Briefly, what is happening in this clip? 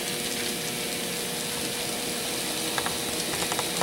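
N scale model train running on the track: a steady hiss and whir of the small locomotive motors and metal wheels on the rails.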